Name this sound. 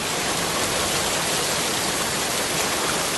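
rain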